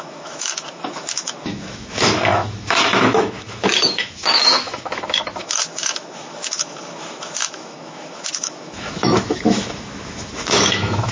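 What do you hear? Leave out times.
Repeated sharp metal knocks and clinks: a hammer striking a pressed Yamaha 701 crankshaft to true its flywheels, with lighter clicks as the crank is handled. A low steady hum comes and goes underneath in three stretches.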